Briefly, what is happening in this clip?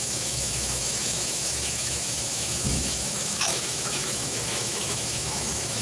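Oil sizzling steadily as shishamo fish fry in a pan.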